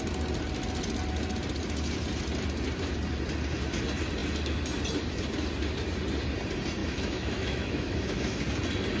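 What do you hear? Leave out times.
Providence and Worcester freight train passing close by.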